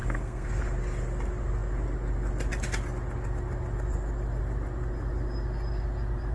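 Steady low outdoor rumble with a light hiss, and a short run of faint clicks about two and a half seconds in.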